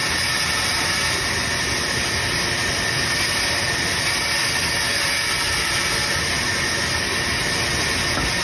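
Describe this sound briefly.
Band saw running and cutting a wooden cricket bat blank: a steady hiss that swells louder several times.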